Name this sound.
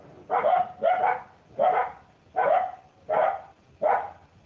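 dog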